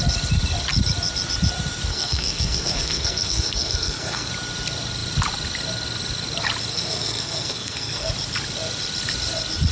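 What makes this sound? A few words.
insects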